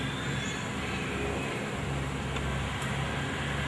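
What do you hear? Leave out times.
Outdoor background: a steady low rumble like distant traffic.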